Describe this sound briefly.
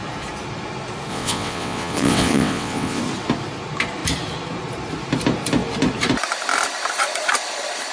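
Sharp metallic clicks, clinks and rattles from a Torx T15 screwdriver working the screws of an HP DL380p Gen8's sheet-metal PCIe riser cage while the cage is handled.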